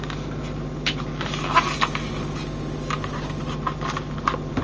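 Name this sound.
cassette player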